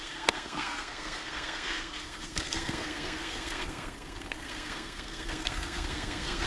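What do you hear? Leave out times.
Wind gusting against the microphone in uneven swells, over a steady droning tone and a few scattered knocks.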